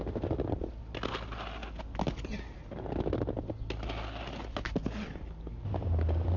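Aggressive inline skate wheels rolling over rough pavement with a gritty rumble, broken by several sharp clacks and scrapes of the skates striking the ledge and the ground.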